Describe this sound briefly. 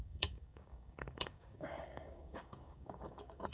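Scattered metallic clicks and clinks as a removed EGR valve assembly with its metal pipes is handled and turned over.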